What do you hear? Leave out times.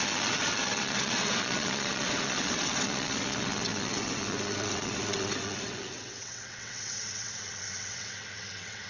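John Deere 8420's six-cylinder diesel engine working hard, pulling a Horsch Tiger 3MT cultivator at full depth, a steady drone throughout.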